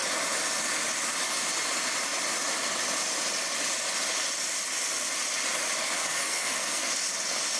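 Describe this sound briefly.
Eurocopter EC135 twin-turbine helicopter running on the ground with its main rotor turning, a steady turbine whine and rotor noise that does not change.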